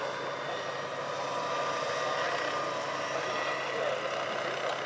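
Electric Vario Bell 212 scale model helicopter in flight, giving a steady high-pitched whine from its electric drive along with rotor noise.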